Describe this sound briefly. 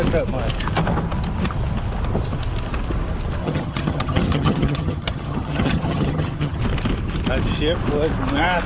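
Wind rushing over the microphone of a moving e-bike, a steady low rumble mixed with tyre noise on a dirt and gravel trail.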